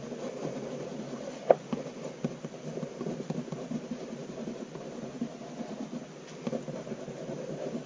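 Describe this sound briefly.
Wax crayon writing in cursive on paper: a steady, uneven rubbing scratch as the strokes go.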